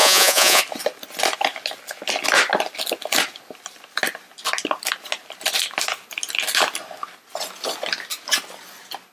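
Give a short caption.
Glossy gift-wrapping paper being torn open and crumpled by hand: a run of irregular rips and rustles.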